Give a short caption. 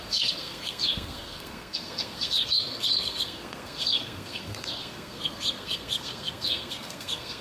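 Wild birds chirping busily: quick runs of short, high chirps with brief pauses between the runs.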